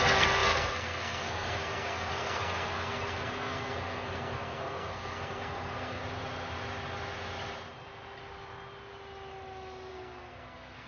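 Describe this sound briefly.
Case IH Magnum 340 tractor's six-cylinder diesel engine running steadily under load while pulling a seed drill.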